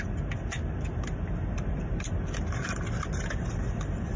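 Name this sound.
plastic packaging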